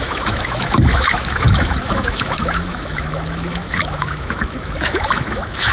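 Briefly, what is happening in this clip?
Kayak on rippling river water: small splashes, drips and water lapping at the hull.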